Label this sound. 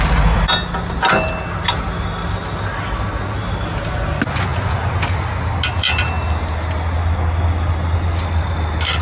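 metal parts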